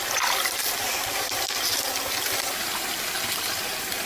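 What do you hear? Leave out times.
Shallow rocky stream trickling steadily, with scattered light knocks and small splashes.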